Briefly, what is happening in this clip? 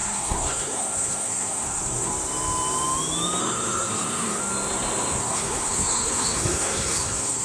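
Electric brushless motor (ECO 2820, 940 KV) and 13-inch propeller of an RC aerobatic plane whining in flight.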